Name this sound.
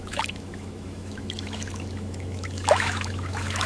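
lake water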